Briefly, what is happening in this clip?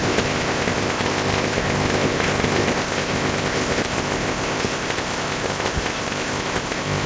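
Heavy rain falling steadily on leafy field crops and trees: a dense, even hiss of drops.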